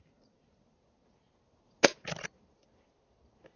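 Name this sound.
air rifle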